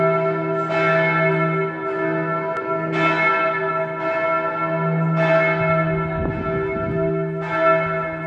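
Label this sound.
church bell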